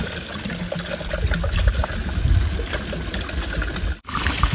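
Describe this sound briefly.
Water trickling and pouring steadily in and around an emptied propane tank that is being flushed with water to drive out the leftover propane gas.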